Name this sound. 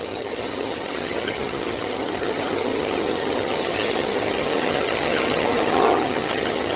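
passenger train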